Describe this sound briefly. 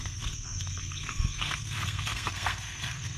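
Tap water running from a garden hose into a plastic bag, with the thin plastic crinkling and rustling in frequent short crackles.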